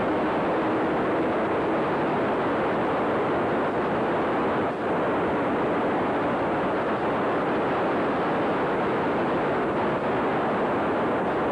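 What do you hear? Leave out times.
Steady rush of road and wind noise from a car driving fast on a highway, with a faint engine note underneath.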